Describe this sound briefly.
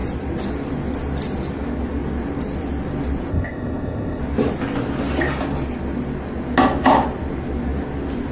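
Water poured from a plastic dipper trickling and splashing over a newborn monkey held over a plastic bucket, with scattered small drips and splashes.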